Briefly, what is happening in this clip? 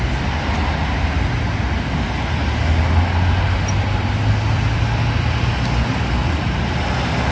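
Road traffic at a city intersection.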